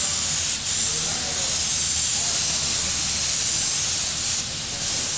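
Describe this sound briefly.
Airbrush spraying paint with a steady hiss.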